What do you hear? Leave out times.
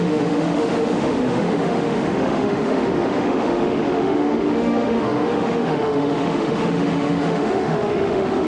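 A field of winged sprint cars racing on a dirt oval, their V8 engines loud and continuous, with several engine notes rising and falling as the cars work around the track.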